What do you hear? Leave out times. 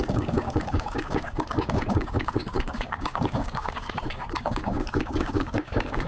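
A dog lapping beaten raw egg from a bowl: fast, continuous wet tongue-slaps and slurps.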